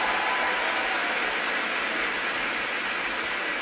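Arena audience applauding steadily at the end of a skating program.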